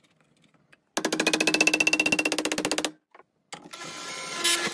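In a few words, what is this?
power drill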